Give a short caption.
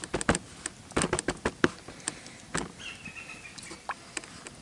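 Hands patting and pressing a fish fillet into dry batter mix on a plate: irregular soft taps and clicks in small clusters.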